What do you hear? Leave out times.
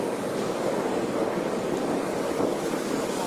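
Steady rushing wind noise on the camcorder microphone.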